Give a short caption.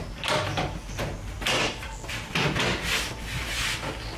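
Wooden cabinet panels knocking and clacking as they are pressed down onto their metal cam-lock brackets to seat them: about seven sharp knocks.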